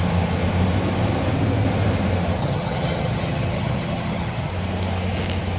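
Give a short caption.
Motor vehicle engine idling with a steady low drone while traffic is stopped.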